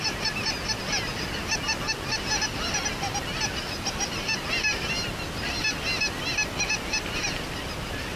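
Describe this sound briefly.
A large flock of geese calling overhead.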